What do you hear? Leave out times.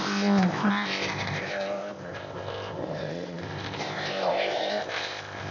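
Rally car engines revving hard on a gravel stage, the pitch climbing and dropping again and again with gear changes and lifts off the throttle.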